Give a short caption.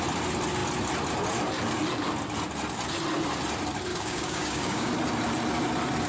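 Dirt-track race car engines running and revving, the pitch rising and falling as the cars pull out and circle the track on a first warm-up run.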